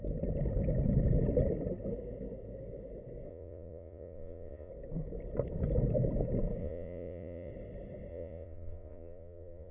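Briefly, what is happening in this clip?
Scuba diver breathing through a regulator underwater: three louder swells of gurgling exhaled bubbles, with a thin high hiss from the regulator between them, over a steady underwater rumble.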